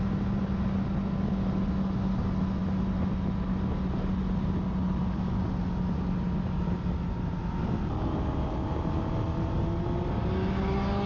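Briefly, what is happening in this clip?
Motorcycle engine running at road speed under heavy wind noise on the microphone.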